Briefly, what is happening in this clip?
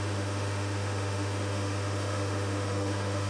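Homemade plywood band saw running with a steady motor hum while its blade cuts small pieces of wood. The cutting hiss changes a few times as the work is fed through.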